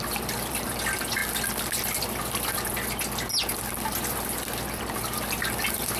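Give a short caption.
Pump-driven garden bird-bath fountain: water trickling steadily into the basin.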